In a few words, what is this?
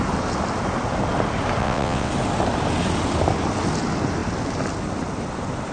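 wind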